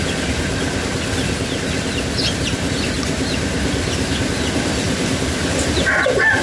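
A rooster crowing once, beginning about five and a half seconds in: a call of about two seconds whose long held note slides slightly downward at the end, over a steady background hiss.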